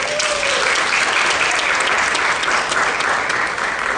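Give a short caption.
Audience applauding.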